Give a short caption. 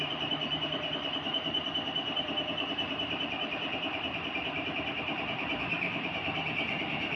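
A motor running steadily and evenly, with a strong hiss over a low hum; it does not change pace.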